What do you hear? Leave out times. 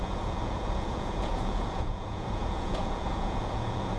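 Inside the cabin of an Audi S4 driving on a snow-covered road: a steady low rumble of tyre and road noise. Under it.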